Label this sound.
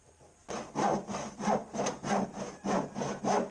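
handsaw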